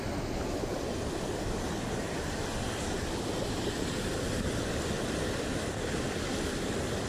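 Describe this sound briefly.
Whitewater of a mountain river rushing over and around boulders.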